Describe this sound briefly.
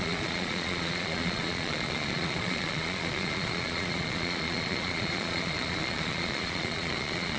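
Steady machinery noise from a chiller plant room: an even, unbroken rush with a constant high whine over it.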